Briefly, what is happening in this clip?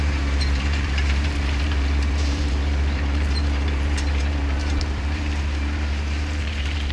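New Holland 6050 tractor's engine running steadily under load while pulling a four-furrow plough through the soil, its even drone gradually getting quieter as it moves away.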